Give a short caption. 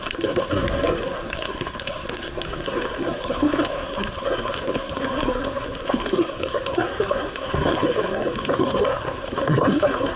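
Underwater sound of a camera submerged near the surface, recording muffled sloshing and bubbling water with faint scattered clicks.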